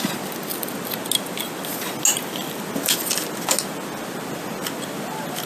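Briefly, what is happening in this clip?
Small hand-handling noises: scattered clicks, taps and light knocks of plastic and metal shower-head parts being handled and fitted together.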